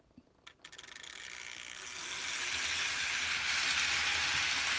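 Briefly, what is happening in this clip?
Märklin HO model train running on metal M-track: the E424 electric locomotive's motor and the passenger cars' wheels make a steady rattling hiss.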